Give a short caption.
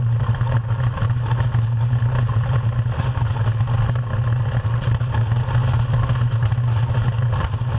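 DN ice yacht's steel runners sliding fast over smooth ice, a steady low rumble carried through the hull, with wind noise over it.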